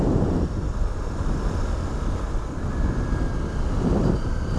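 Honda CRF motorcycle engine running steadily as the bike is ridden along a lane, mixed with wind rumble on the camera microphone.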